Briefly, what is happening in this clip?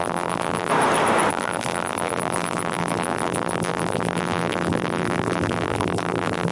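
Outdoor city ambience by a river: a steady wash of traffic and street noise.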